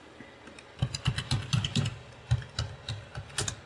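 Keystrokes on a computer keyboard: about a dozen quick, irregular key clicks of a password being typed at a sudo prompt, with a louder final stroke near the end.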